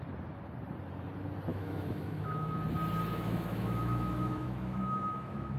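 A vehicle's reversing alarm beeping over and over at one high pitch, starting about halfway in, over the low engine of a large vehicle that grows louder.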